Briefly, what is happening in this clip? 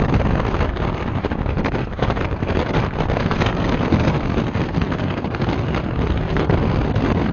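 Steady rush of wind and tyre noise from a car moving at highway speed, heard from inside the car.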